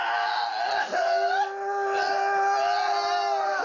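A young man screaming in long, high, held cries while being tickled and pinned in a leg scissor hold: a short cry, a brief break about a second in, then one long scream of nearly three seconds.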